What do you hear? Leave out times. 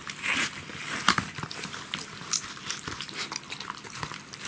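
Pembroke Welsh corgi eating soupy food from a bowl, licking and chewing: a fast, irregular run of wet smacks and clicks.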